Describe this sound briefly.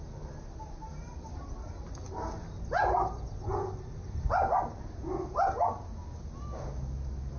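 A dog barking.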